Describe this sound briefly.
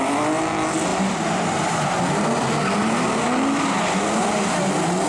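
Several cars drifting on asphalt: their engines rev up and fall back again and again, with tyres squealing as they slide.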